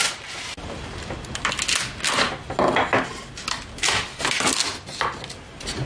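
Irregular clicks, knocks and scraping of hard plastic against wood as a 3D-printed mold holding a cast rubber shoe sole is pried and lifted out of a wooden jig.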